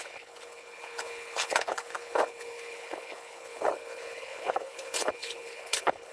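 A PVC plastic sheet handled on a wooden table: scattered light knocks and short scrapes as it is lifted, set down and rubbed, over a steady faint hum.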